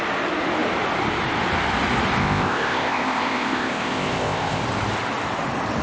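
Road traffic: cars passing on the road, a steady rush of tyres and engines that swells around two seconds in.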